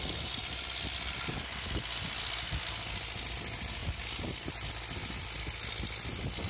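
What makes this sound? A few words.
tractor engine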